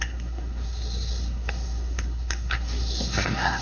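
Light scattered clicks and taps from a plastic-bodied chainsaw being handled and turned over on a workbench, with a brief scraping rustle near the end. A steady low hum runs underneath.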